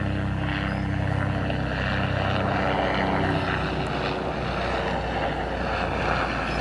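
Helicopter passing overhead: a steady low drone of engine and rotor that holds throughout.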